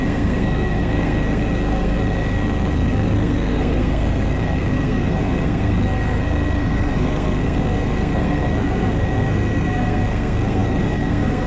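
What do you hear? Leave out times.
Steady engine and airframe drone of the aircraft carrying the camera, heard from on board, with thin steady whines above it.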